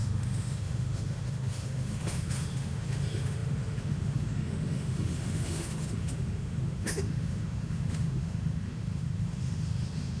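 A steady low drone like a running motor, with scattered light clicks and rustles and one sharper click about six and a half seconds in.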